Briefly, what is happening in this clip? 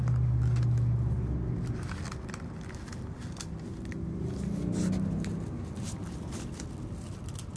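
A kelpie puppy chewing and tearing a dry, papery plant husk: irregular crisp crackles and rustles, with one louder low muffled bump late on.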